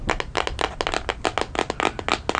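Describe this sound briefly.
Fingernails tapping rapidly on an eyeshadow palette held close to the microphone.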